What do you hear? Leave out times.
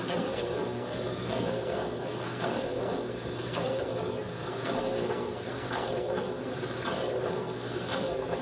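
Top-loading agitator washing machine running a cycle with a duvet inside: a steady motor hum over running, sloshing water, with light irregular clicks.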